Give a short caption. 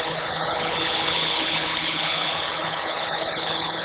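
Engine of olive-harvesting machinery running at a steady speed, a constant even hum.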